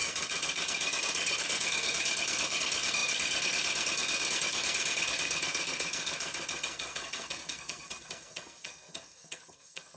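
Stuart 5A model steam engine running fast on compressed air: a rapid, even stream of exhaust beats with a bright hiss. It is being run to judge its valve timing after an adjustment of the eccentric. About five and a half seconds in it begins to slow and fade, the beats spreading out.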